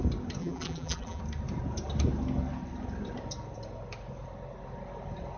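A steel tie-down chain and its binder clinking and rattling in irregular sharp metal clicks as they are worked by hand to reseat a chain link that was not fully engaged. A low steady rumble runs under the clicks and swells briefly about two seconds in.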